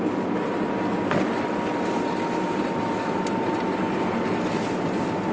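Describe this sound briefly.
Car driving on a snow-packed road: steady road and engine noise with a faint steady whine, and a few sharp knocks.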